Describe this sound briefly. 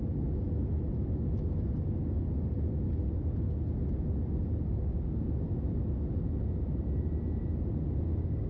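Steady cabin noise of an Airbus A321-211 in flight, heard from a window seat beside the wing: the low rumble of the CFM56 engines and rushing air.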